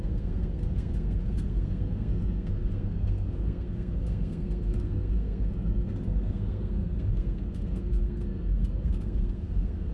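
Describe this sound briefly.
Airliner cabin noise while taxiing after landing: a steady low rumble of the engines and the wheels rolling over the taxiway, with a faint steady hum and scattered faint clicks.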